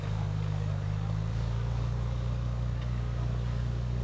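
Ferrari 458 Italia Spider's naturally aspirated 4.5-litre V8 idling steadily through its triple centre exhaust, its idle note shifting slightly about a quarter-second in.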